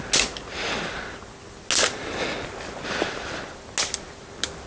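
Branches of a fallen sapling snapping with sharp cracks as they are broken off by hand, four cracks in all, the loudest about two seconds in, with brush rustling between them.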